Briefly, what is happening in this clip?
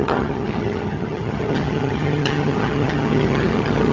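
Light metallic clicks and clinks, a handful scattered through, as kick-start parts are fitted by hand into the open gearbox housing of a Royal Enfield Bullet 350 cast-iron engine, over a steady low mechanical hum.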